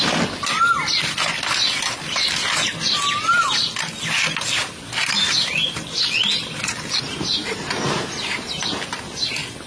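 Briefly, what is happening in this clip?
Small birds chirping: short whistled notes that rise and fall, repeated a few times, with quick upward chirps between them. Under them are wet clicks and squelches from hands rubbing turmeric into raw fish pieces in a steel bowl.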